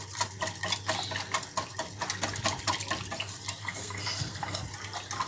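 Metal whisk stirring a thin pineapple juice and cornflour mixture in a stainless steel saucepan, clicking against the pan about three or four times a second, over a low steady hum.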